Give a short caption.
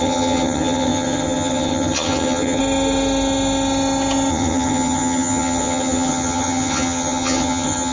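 Steady machine-shop hum made of a few fixed tones.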